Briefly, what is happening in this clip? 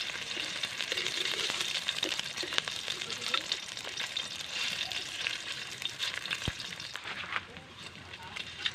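An egg sizzling in hot oil in a steel wok.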